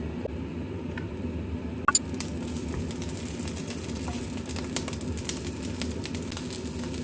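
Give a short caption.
Food frying in olive oil in a frying pan.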